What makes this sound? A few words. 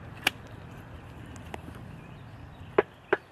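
tapping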